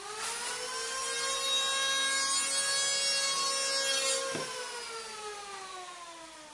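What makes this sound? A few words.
motor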